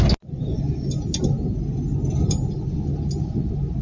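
Steady low rumble of a moving car's cabin, engine and road noise, with a few faint high ticks scattered through it. The louder in-car sound cuts off sharply just after the start.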